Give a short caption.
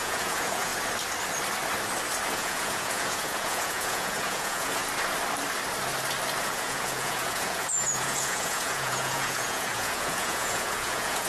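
Steady rain pattering on leaves and branches, with short, very high hummingbird chirps breaking in a few times.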